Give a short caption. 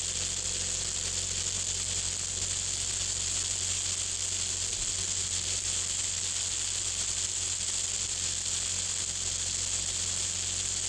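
Steady hiss of wind rushing over a vehicle-mounted camera at road speed, brightest high up, with a low steady drone underneath.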